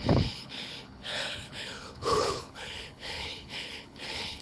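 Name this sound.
breathing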